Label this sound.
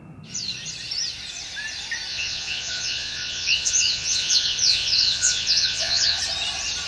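birds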